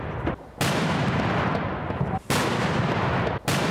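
Heavy flash-powder salute firecrackers (Shark 3 and Cobra 6) exploding: very loud bangs about a second or two apart, each followed by a long echo that cuts off abruptly where the explosion clips are edited back to back.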